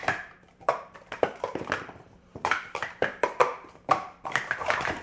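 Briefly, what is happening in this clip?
Plastic Speed Stacks sport-stacking cups clattering as they are rapidly upstacked and downstacked on a mat, in quick runs of clacks broken by short pauses.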